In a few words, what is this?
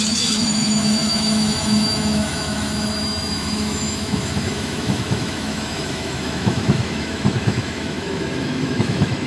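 diesel locomotive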